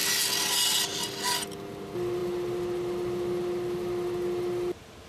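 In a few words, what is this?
bandsaw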